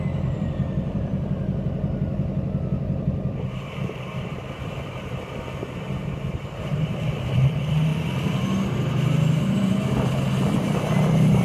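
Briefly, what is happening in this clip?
GMC pickup's Duramax turbodiesel V8 running loud through its exhaust with a deep rumble.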